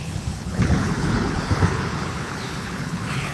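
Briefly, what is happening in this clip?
Wind buffeting the microphone.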